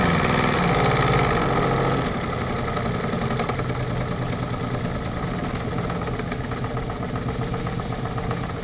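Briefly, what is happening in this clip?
Mamod toy steam engine running fast.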